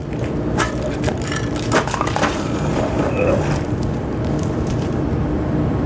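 Crunching, scuffing and a few sharp knocks as a person moves and sits down on gravel, over a steady outdoor background noise with a faint hum. The sound cuts off suddenly near the end.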